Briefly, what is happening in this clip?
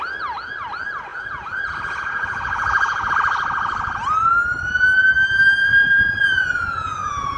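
Police siren on the yelp setting, a fast warble, growing louder as it approaches.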